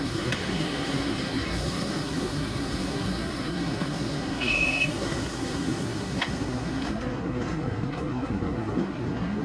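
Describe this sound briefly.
Diesel locomotive running steadily, heard from inside its cab as the train rolls along the track, with a steady low hum under the wheel and rail noise.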